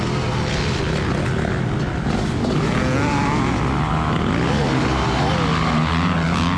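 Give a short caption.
Motocross bike engine heard from on board, revving hard and repeatedly rising and falling in pitch as the rider accelerates, shifts and rolls off the throttle around the track.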